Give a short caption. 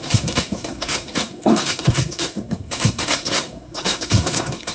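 Hands in gloves kneading soft, wet yeast dough in a bowl.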